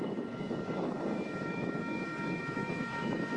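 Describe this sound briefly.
A freight train of empty autorack cars rolling past at close range: a steady, loud rumble of steel wheels on rail, with several steady high-pitched tones held over it.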